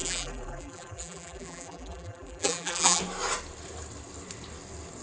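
Ladle scooping mutton gravy from a pot into a steel bowl, with a few knocks of the ladle against the rims a little past halfway.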